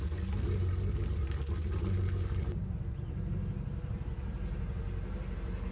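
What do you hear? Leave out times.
Crusader marine inboard engine idling steadily as it warms up to operating temperature, run out of the water on a garden-hose water supply.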